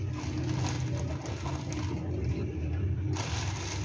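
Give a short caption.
A steady low rumble.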